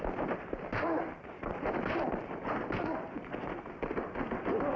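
Fistfight: a series of sharp punch impacts, coming thickest in the first three seconds, with grunts between the blows.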